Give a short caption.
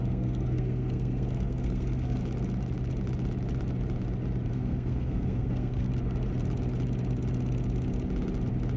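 Car driving at freeway speed: a steady engine drone over road and tyre rumble.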